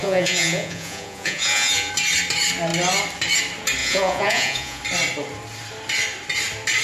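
A metal spoon scraping and stirring coriander seeds and dried red chillies as they dry-roast in a large metal pan, in repeated rasping scrapes with a light rattle of seeds on the metal.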